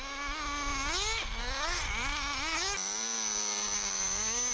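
Small two-stroke nitro engine of an HSP Warhead RC truck revving up and down under quick throttle blips as it is driven over dirt, then held high and steady for almost two seconds before dropping back near the end.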